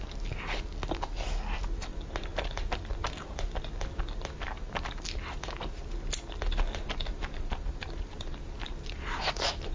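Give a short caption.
Close-miked biting and chewing of a flour-dusted peach-shaped cake, full of small mouth clicks and smacks, over a steady low hum.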